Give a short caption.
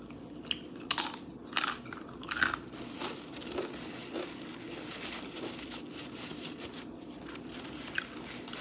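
Close-miked mouth chewing a mouthful of taco, with irregular crisp crunches and wet clicks.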